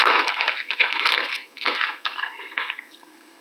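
A foil trading-card pack wrapper being torn open and crinkled by hand: a dense crackle for about two seconds, then a few short rustles that stop a little after two and a half seconds in.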